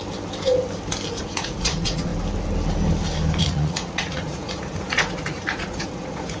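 A sheet of white paper being folded and tucked by hand: soft rustling and crinkling with scattered small crackles. The sharpest come about five and five and a half seconds in.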